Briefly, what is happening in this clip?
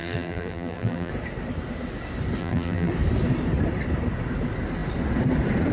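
Amtrak passenger train cars rolling past close by, the wheels rumbling and clacking over the rail joints.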